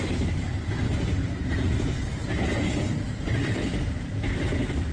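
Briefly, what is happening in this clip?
BNSF double-stack intermodal freight train rolling past, its container well cars making a steady loud rumble with repeated clacks of wheels over the rail joints.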